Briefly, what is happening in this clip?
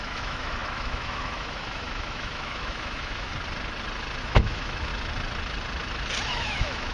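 Twin 12V electric air compressors running steadily, pumping up the air beams of an inflatable tent.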